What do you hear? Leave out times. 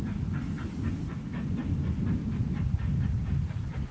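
Wind rumbling and buffeting on the microphone, swelling and easing, with a scatter of short high chirps above it.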